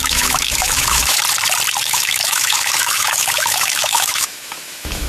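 A thin stream of rainwater running from a jerrycan's tap into a cloth filter stretched over a container, trickling steadily as dirty water is strained. It cuts off suddenly near the end.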